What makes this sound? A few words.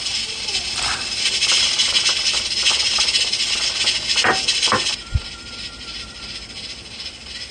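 water tap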